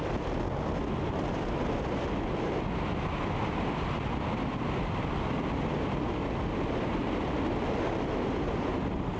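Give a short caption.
A 22-foot Liberator speedboat's 400 hp outboard running at speed across choppy water, heard under a steady rush of wind on the microphone.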